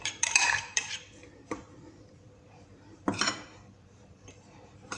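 A drinking glass clinking and scraping against a ceramic dish as it scoops dry semolina. There is a cluster of clinks in the first second, then a single click, and separate knocks past three seconds and near the end.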